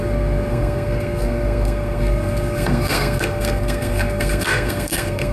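A tarot deck being shuffled by hand: soft rustling of cards a little past two and a half seconds in and again near the end, with two sharp clicks about four and a half seconds in, over a faint steady hum.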